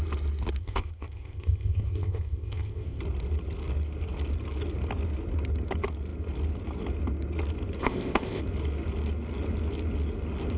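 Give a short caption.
Steady low rumble of wind and road noise on the microphone of a camera mounted on a moving bicycle.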